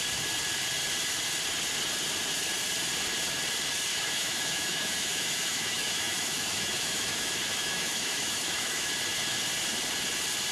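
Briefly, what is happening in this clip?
Eurocopter EC135 twin-turbine helicopter running on the ground with its main rotor turning: a steady, high turbine whine over a loud, even rush of rotor and engine noise.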